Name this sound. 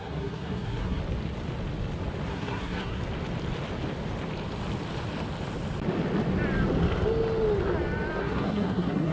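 steam vent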